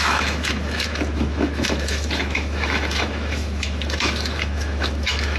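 Hand tools clicking and clinking on a motorcycle's rear axle and chain adjuster while it is loosened to give the new chain slack: a scatter of light metallic clicks, with two sharper ones about four and five seconds in, over a steady low hum.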